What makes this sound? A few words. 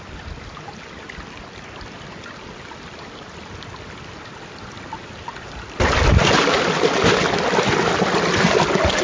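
stream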